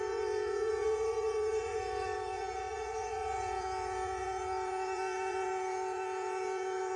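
Diesel locomotive air horn sounding one long, steady multi-tone blast for nearly eight seconds, cutting off suddenly near the end, over a low rumble.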